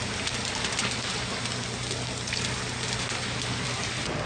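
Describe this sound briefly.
Fire of dry cane stalks and wood sticks crackling.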